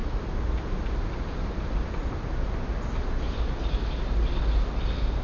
(binaural) autumn forest ambience in Morasko nature reserve. (sony d50 + luhd pm01bin)
Poznań, Poland, 11 November